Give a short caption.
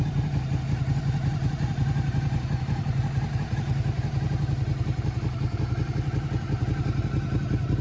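A 2021 Suzuki SV650X's V-twin engine idling steadily through an aftermarket stainless megaphone-style muffler.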